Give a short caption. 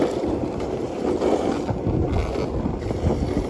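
Dogsled moving over a packed snow trail behind a husky team: a steady rumbling scrape of the runners on snow, broken by frequent low bumps and knocks, with wind on the microphone.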